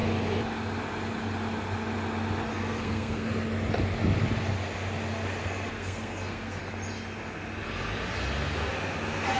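Diesel engine of a road roller running with a steady hum, and a brief knock about three and a half seconds in.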